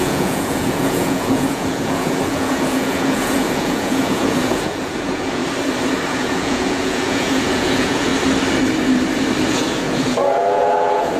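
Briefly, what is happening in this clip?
Steady running noise of a train of carriages hauled by NSW C38 class steam locomotive 3801, heard from an open carriage window.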